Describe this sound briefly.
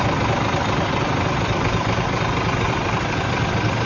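Scania R450 Streamline tractor unit's 13-litre straight-six diesel idling steadily.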